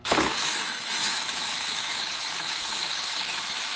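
ACDelco cordless electric ratchet with a 10 mm socket running, spinning out a front drive shaft flange bolt: a steady whir that starts suddenly a quarter second in.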